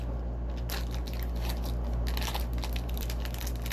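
Foil wrapper of a hockey card pack crinkling and tearing as it is opened: irregular crackles and rustles, loudest near the end.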